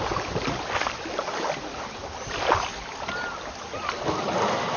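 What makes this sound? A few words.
ambience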